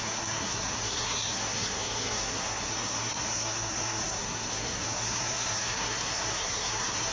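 Fire engines running close by at a fire scene: a steady, loud engine drone with a constant low hum under an even rush of noise.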